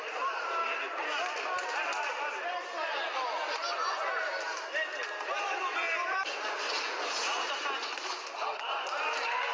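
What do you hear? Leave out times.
A boxing crowd's voices shouting and calling out over one another.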